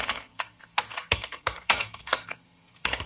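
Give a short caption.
Typing on a computer keyboard.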